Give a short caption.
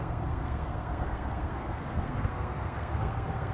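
Steady traffic noise from the highway bridge.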